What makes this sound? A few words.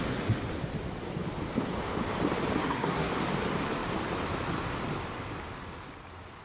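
sea waves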